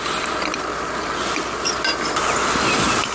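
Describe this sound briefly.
Chopsticks clicking and scraping against a stainless steel pan while loosening flat kishimen noodles.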